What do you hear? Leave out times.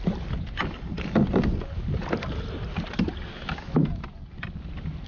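A kayak being paddled: irregular paddle splashes and sharp knocks.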